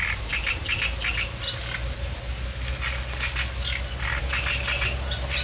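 Short, harsh animal calls repeated in quick runs, going on throughout, over a faint steady low hum.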